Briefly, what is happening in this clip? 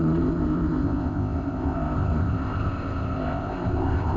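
Rotax Max 125 cc two-stroke kart engine heard onboard at racing speed. Its pitch climbs steadily on the straights and drops sharply several times as the throttle comes off for the corners, over a steady low rumble.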